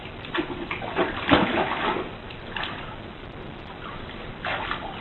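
Water sloshing and splashing in a plastic kiddie pool as dogs paw at it and wade through it, a steady wash broken by irregular splashes.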